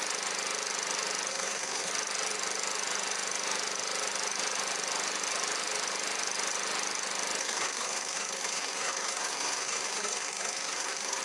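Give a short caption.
Small engine running steadily under load at a set speed, on its standard fuel.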